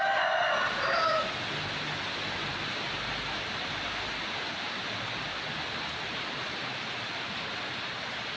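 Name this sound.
rooster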